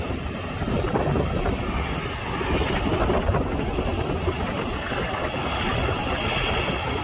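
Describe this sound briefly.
Jet airliner engines running, a steady loud rumble with faint whining tones over it.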